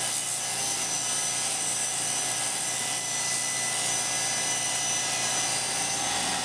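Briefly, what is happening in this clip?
Cabinet table saw running steadily, its blade ripping a long wooden board lengthwise along the fence.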